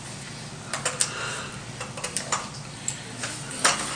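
A few light clicks and taps as a small case of double-cut steel carving burrs is opened and handled, over a steady low hum.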